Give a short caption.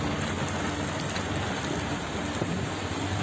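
Steady rain falling on a moving car, heard from inside the cabin, over a low rumble of engine and tyre noise.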